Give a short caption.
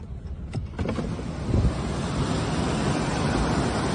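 Floodwater rushing and heavy rain as a steady noise heard from a vehicle.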